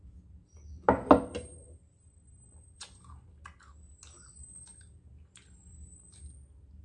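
A ceramic mug set down on a wooden table with two loud knocks about half a second in, followed by small clicks and mouth sounds of eating, with a few faint high squeaks between them.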